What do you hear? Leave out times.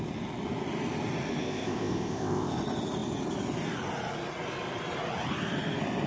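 Handheld gas torch on a fuel canister, its flame blowing steadily as it scorches pine boards for a burnt-wood finish.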